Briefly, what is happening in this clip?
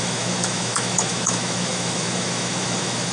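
A few faint, sharp computer clicks from a mouse and keyboard, spaced irregularly.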